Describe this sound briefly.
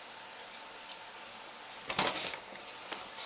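Kitchen handling noise: sharp clicks, knocks and scrapes as pancake mix is scooped into a plastic measuring cup.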